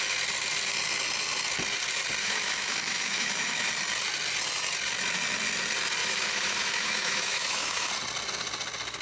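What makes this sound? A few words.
toy saw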